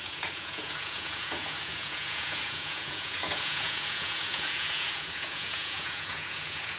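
Chicken sizzling in a stainless-steel kadai while being stirred with a steel spatula, with a steady hiss and a few sharp scrapes and knocks of the spatula against the pan.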